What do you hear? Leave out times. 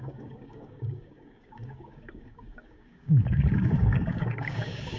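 Scuba diver breathing underwater through a regulator.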